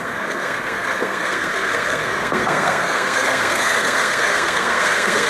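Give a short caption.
Panda Lucifer Gold firework fountain igniting and spraying sparks: a steady hissing rush that grows louder as the fountain builds up, with a couple of faint clicks in it.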